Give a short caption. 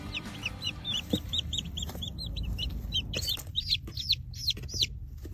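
A box of day-old chicks, Barred Plymouth Rock, Black Star and Sagitta pullets, peeping.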